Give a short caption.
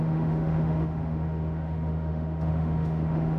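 Steady cabin noise of a Boeing 737-800 in flight: an even drone of airflow and CFM56 engines with a strong low hum.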